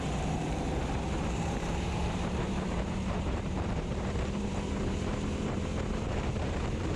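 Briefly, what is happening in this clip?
Racing kart engine heard from onboard at race speed, its pitch climbing along the straights and dropping back into the corners, with wind buffeting the microphone.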